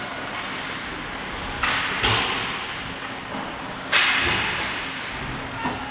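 Ice hockey play: four sharp cracks of sticks and puck, the loudest about four seconds in, each echoing in the rink, over a steady hiss of skates and the arena.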